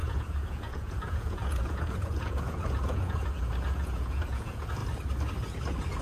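Open-top jeep's engine running as it drives over a rough, rocky dirt track, with a steady low rumble and the rattle and noise of the ride.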